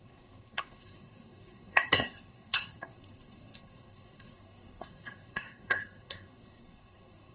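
A glass dish and a wooden spoon knocking and clinking against a bowl as omelette pieces are scraped into soup: a string of light taps and clinks, the loudest about one and a half seconds in, several later ones ringing briefly.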